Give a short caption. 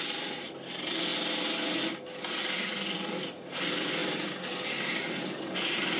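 A narrow turning tool cutting into a spinning mulberry (тутовник) blank on a wood lathe: a dry scraping hiss in repeated strokes.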